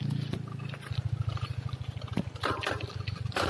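Riding noise from a bicycle on a paved road, picked up by a handheld phone: a steady low rumble of tyres and wind on the microphone, broken by a few sharp knocks, the loudest near the end.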